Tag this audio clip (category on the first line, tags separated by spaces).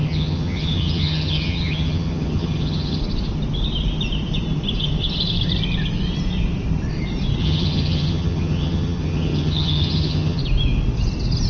Soundscapes > Nature
phenological-recording soundscape field-recording data-to-sound Dendrophone alice-holt-forest nature weather-data modified-soundscape artistic-intervention raspberry-pi sound-installation natural-soundscape